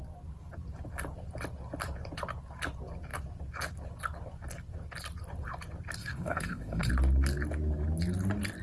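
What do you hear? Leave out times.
Close-up chewing and biting of chicken and rice eaten by hand, with many short mouth clicks.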